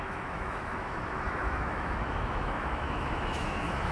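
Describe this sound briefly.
Steady hum of city road traffic.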